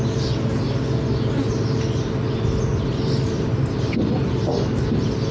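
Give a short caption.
Farmyard sound: small birds chirping over a steady low hum.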